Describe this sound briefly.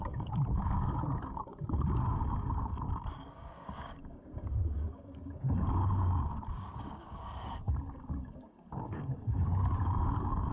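A scuba diver breathing through a regulator underwater.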